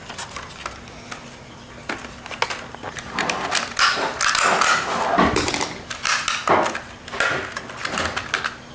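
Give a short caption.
Plastic packaging of a diecast toy car being bent, crinkled and torn open by hand: irregular sharp crackles and snaps in several bouts, with quieter rustling between.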